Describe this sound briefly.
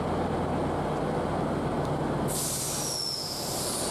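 Great Western Railway Class 158 diesel multiple unit standing with its underfloor diesel engine idling, a steady low hum.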